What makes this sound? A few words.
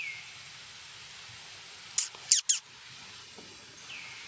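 outdoor ambience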